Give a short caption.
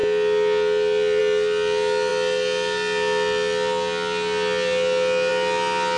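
Federal Signal Thunderbolt 1000T dual-tone rotating siren sounding a steady alert: two sustained notes close in pitch sound together as a chord.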